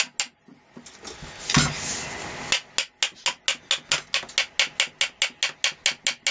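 Daewoo Nexia heater blower motor being tapped on its metal housing to knock out carbon dust from the worn brushes. A few scattered clicks and a brief rustle come first. About two and a half seconds in, a run of quick, evenly spaced knocks begins, four or five a second.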